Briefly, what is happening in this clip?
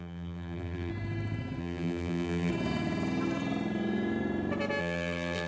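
Air horns on decorated trucks sounding a horn call.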